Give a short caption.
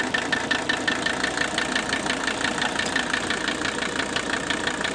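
Mercedes-Benz 300TD's OM617 five-cylinder diesel idling with a steady, even knock. The knock does not change as single injector lines are cracked loose, so it cannot be traced to one cylinder's injector.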